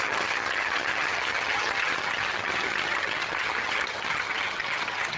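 Audience applauding, many hands clapping together, easing off slightly toward the end.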